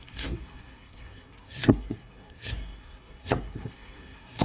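A series of sharp kitchen knocks, about one a second and unevenly spaced, from utensils striking a pot or board while herbs go into the braising fish.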